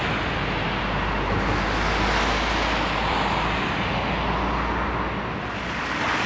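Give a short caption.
City traffic: cars driving past on a wet, slushy street, a steady hiss of tyres and engines.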